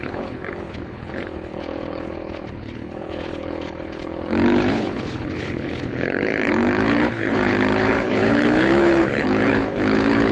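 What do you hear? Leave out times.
Honda 400EX quad's single-cylinder four-stroke engine under way on a dirt trail, its revs climbing and dropping again several times as the rider accelerates and backs off.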